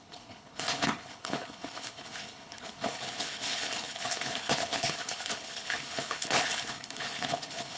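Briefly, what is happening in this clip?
Plastic bubble wrap crinkling and rustling as it is handled and unwrapped from a boxed model.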